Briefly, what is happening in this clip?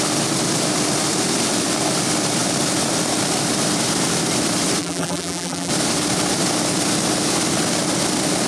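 Boeing B-17 Flying Fortress's Wright R-1820 Cyclone radial engines running steadily on the ground, propellers turning, with a constant drone that neither rises nor falls.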